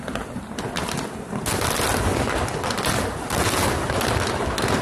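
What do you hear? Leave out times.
Fireworks display finale.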